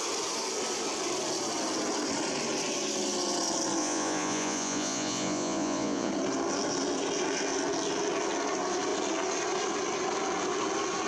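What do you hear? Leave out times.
Short-track stock car engines running hard in a race, their pitch slowly rising and falling as the cars lap the oval.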